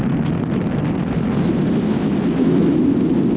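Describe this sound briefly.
Steady road and wind noise inside a vehicle driving at speed, a dense low rumble.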